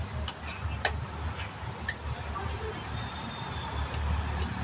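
Light clicks and taps of small kitchen utensils, a handful spread about a second apart, over a low steady rumble.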